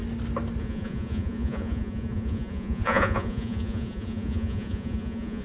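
A slotted spatula knocks and scrapes once against a nonstick frying pan with a chapati in it, about two and a half seconds in, with a couple of fainter ticks before it. A steady low hum runs underneath.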